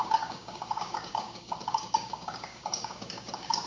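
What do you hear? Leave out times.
Pot of eggs at a boil, rattling and knocking in quick, irregular taps.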